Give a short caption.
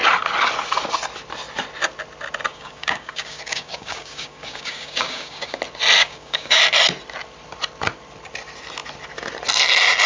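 Fingernails tapping and scratching on a cardboard tarot card box and its inner tray, the cardboard rubbing and sliding as it is handled. Many sharp clicks, with a few longer rustling strokes in between.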